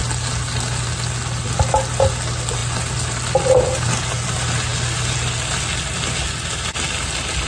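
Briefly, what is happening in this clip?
Diced chicken frying in olive oil in a skillet, a steady sizzle, while condensed cream of chicken soup slides from the can into the pan.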